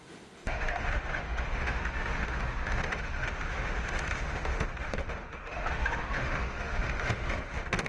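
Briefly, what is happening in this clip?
Radio-controlled Traxxas truck driven hard over gravel and dry leaves, heard from a camera mounted on it.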